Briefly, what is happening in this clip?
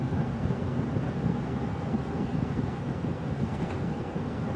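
Steady road and engine noise inside a moving car's cabin, an even rushing hum with a low drone underneath.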